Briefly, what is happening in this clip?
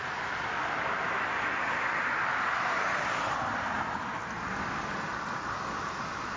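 A vehicle passing on a road.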